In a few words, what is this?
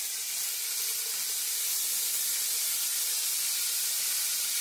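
frying paste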